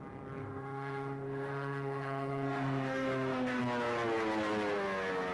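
Propeller warplane engine droning overhead as the aircraft flies past; its pitch falls over the second half of the pass.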